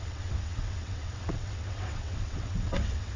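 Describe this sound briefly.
Steady low hum with a few scattered clicks and knocks.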